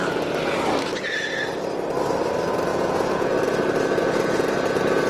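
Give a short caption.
Small two-stroke moped engines running steadily.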